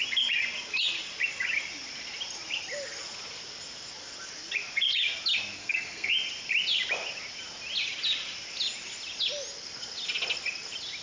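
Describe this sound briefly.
Wild birds chirping and calling in short, scattered phrases over a steady high-pitched drone, likely insects.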